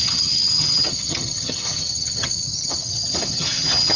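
Insects trilling steadily in two high overlapping tones, with a few faint ticks and rustles of dry grass stems; one sharper tick comes about one and a half seconds in.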